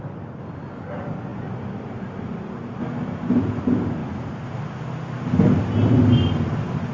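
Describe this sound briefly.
Low background rumble of passing traffic that swells and fades several times.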